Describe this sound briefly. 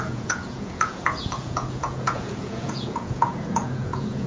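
Meat grilling on a charcoal barbecue, crackling with a scatter of sharp pops and short high pings.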